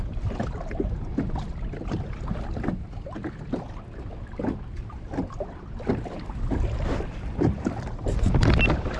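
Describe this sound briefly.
Small waves lapping and slapping irregularly against the hull of a small plastic fishing boat, with wind buffeting the microphone.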